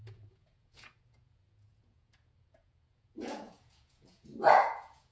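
A dog barking twice, about three seconds in and again a second later, the second bark louder.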